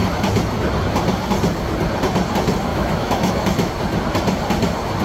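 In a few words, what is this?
train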